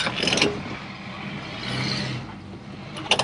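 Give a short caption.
Metal clanking and scraping from a boat trailer's hand winch and safety chain at the bow stand as the winch is worked.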